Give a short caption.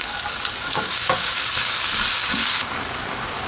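Sliced shiitake mushrooms and shredded vegetables sizzling in hot shallot oil in a nonstick pan, with a wooden spatula stirring and knocking against the pan.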